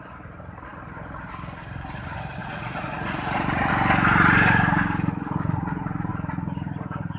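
A motor vehicle driving past: its engine noise grows louder, is loudest about four seconds in, then fades away.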